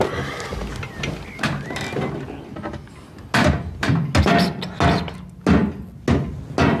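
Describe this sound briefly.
Laptop keys typing.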